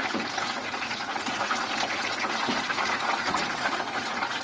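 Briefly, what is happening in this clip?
Breaded oysters deep-frying in lard: a steady, dense sizzle of bubbling fat with fine crackling.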